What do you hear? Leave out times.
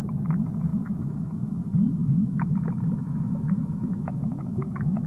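Aquarium underwater ambience: a steady low rumble with bubbling and scattered light clicks.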